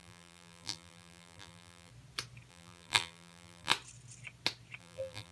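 A series of about seven short, sharp clicks, roughly one every three quarters of a second, over a faint low steady hum.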